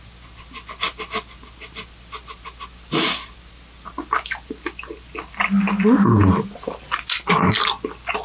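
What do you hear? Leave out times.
Close-miked mouth noises of a man chewing with his mouth closed: small wet clicks and smacks.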